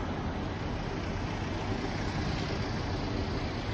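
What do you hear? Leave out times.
Street traffic noise with city buses and trolleybuses driving past: an even rushing sound.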